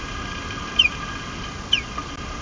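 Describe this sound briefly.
Osprey calling.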